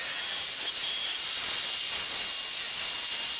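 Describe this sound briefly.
Festool plunge track saw on its guide rail with a dust extractor hissing steadily through the hose.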